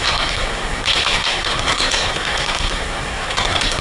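Computer keyboard typing: a fairly quiet, irregular run of quick key clicks.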